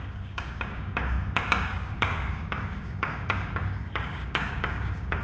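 Chalk writing on a chalkboard: an irregular run of short scratching strokes as a word is written out.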